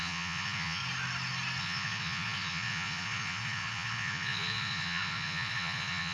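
Distant ultralight aircraft engine running steadily as a low, even drone, under a steady high hiss.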